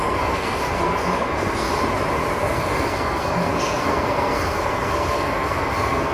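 Steady running noise heard from inside a C751B metro train car under way: wheels on rail with a steady hum held at one pitch throughout.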